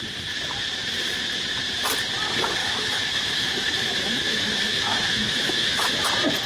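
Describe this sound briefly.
Steady, high-pitched insect chorus buzzing without a break.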